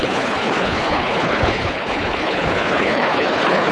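Sea surf washing steadily on the beach, with wind buffeting the microphone in a few low thumps.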